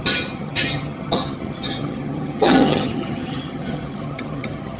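A spoon clinking and scraping against a ceramic plate while scooping fried rice. There are a few short clinks about half a second apart, then one louder clatter a little before the middle, over a steady low room hum.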